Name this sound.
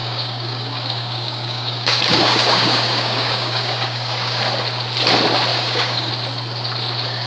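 pool splash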